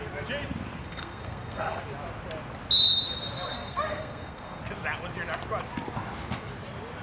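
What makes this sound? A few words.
whistle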